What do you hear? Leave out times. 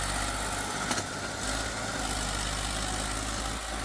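Massey Ferguson tractor's diesel engine running steadily while hauling a trolley heavily loaded with mud.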